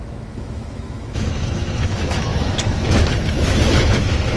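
BharatBenz truck heard from inside the cab while driving: a steady low engine and road rumble. About a second in it turns louder and rougher, with irregular rattling knocks as the truck runs over a river bridge.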